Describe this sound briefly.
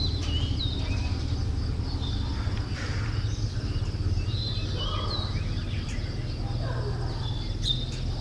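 Early-morning outdoor ambience: scattered short bird chirps and calls over a steady low rumble, with a faint continuous high insect drone.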